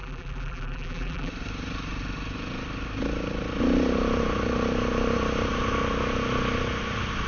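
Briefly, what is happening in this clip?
Off-road vehicle's engine running under way, with wind rushing over the microphone.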